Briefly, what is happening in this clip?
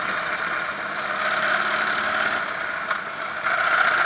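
Harley-Davidson Electra Glide's air-cooled V-twin engine running under way, heard close up with steady wind and road noise.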